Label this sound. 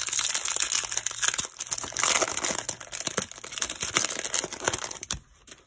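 foil wrapper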